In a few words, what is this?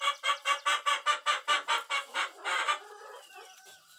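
chicken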